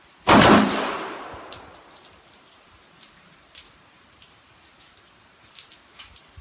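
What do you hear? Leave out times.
Handgun fired in slow, deliberate single shots.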